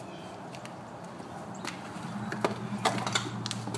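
A few faint, scattered clicks and taps of broken ice pieces and a plastic high chair tray being lifted off concrete, with the clicks coming closer together near the end. A faint low hum comes in about halfway.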